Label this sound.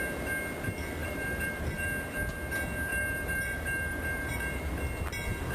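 freight train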